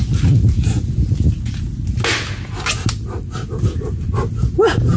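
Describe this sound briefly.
A man breathing hard, heard close, with scattered knocks and clicks as he moves over roots and wood in mangrove mud.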